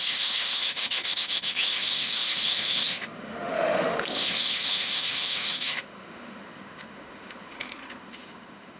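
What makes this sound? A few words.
sanding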